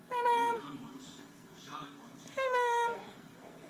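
A high-pitched voice giving two drawn-out, level-pitched calls, each about half a second long and about two seconds apart.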